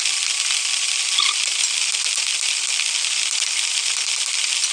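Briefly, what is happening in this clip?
A heavy machete blade chopping raw chicken into pieces on a wooden board: a string of sharp knocks, some single and some in quick runs of several strokes, over a steady hiss.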